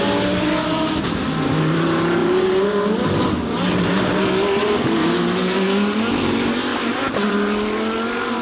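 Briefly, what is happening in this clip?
Several GT3 race cars with V10 engines, an Audi R8 LMS among them, driving past on a wet circuit. The engine notes rise through a series of quick upshifts and fall again as the cars brake and change down, over the hiss of tyres on the wet track.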